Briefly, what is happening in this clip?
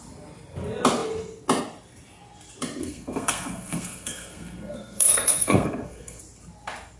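Screwdriver working the screws of a metal ceiling junction box to take it down.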